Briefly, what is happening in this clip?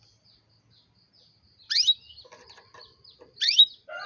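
Female canary calling.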